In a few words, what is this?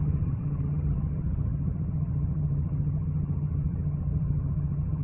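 engine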